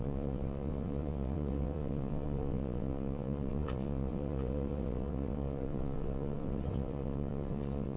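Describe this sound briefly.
Ponsse timber harvester's diesel engine and hydraulics running steadily, heard from inside the cab as a low drone with a steady hum.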